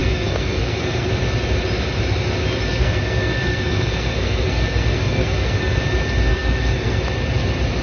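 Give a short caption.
Steady low rumble and hiss of trains at a railway station, with a faint steady hum and no distinct wheel clacks.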